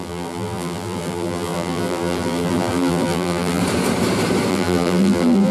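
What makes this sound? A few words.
electric train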